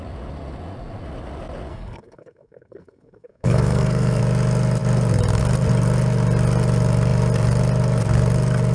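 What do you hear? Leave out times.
Small trencher's engine running steadily under load as its digging chain cuts a trench through soil.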